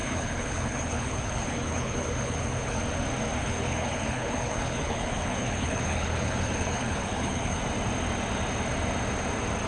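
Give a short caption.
Boeing 737-800's CFM56-7B turbofan engines running at low thrust as the airliner taxis.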